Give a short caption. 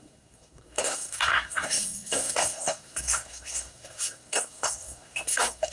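Flat metal spatula scraping and clinking against a stainless-steel kadai as a thick masala paste is stirred.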